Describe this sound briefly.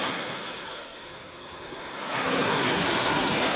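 Sea waves breaking on a sandy shore, three slow swells of surf that rise and fall.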